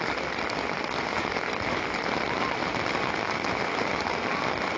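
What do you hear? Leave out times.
Steady rain falling, with a dense patter of close drops hitting an umbrella canopy over the microphone.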